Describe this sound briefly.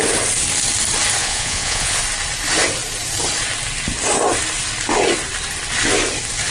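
Chopped okra sizzling in a pan while a metal spatula stirs it, with a steady hiss and repeated clicks and scrapes of the spatula against the pan.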